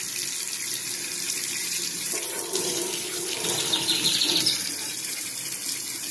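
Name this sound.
water tap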